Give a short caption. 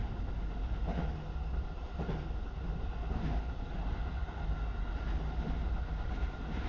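JR East Joban Line local electric train running, heard from inside the front car. There is a steady low rumble of wheels on the rails, faint scattered clicks, and a thin steady high whine.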